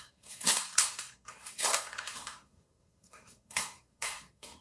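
Thin disposable plastic cups clacking and crinkling as they are pulled apart from a stack and set down on a table: irregular clicks and short rustles, loudest in the first two seconds, with softer taps after about three seconds.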